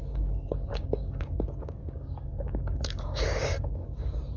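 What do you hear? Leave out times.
Close-miked eating sounds: steady chewing with wet mouth clicks and smacks as a mouthful of rice and curry is eaten by hand.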